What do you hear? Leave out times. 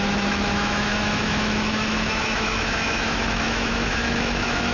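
Twin 100cc two-stroke engines of a laydown enduro racing kart running loud at full throttle, the note climbing slowly as the kart gathers speed.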